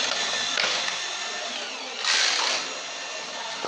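Plastic gear mechanism of a Tomica toy parking tower running as its hand crank is turned, a steady mechanical whirring, with a louder rush of noise about two seconds in.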